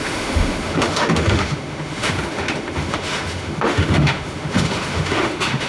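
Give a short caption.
Scattered light clicks and knocks of a Commodore SuperPET's case being handled and opened.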